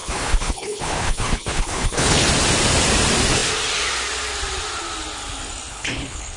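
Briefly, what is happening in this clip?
Electric angle grinder with a cut-off disc cutting aluminium square tube.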